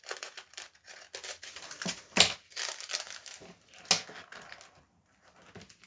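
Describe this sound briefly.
Plastic crinkling and rustling as a diamond painting kit is handled: the clear cover film over the canvas and a small plastic bag of drills. The crackling is irregular.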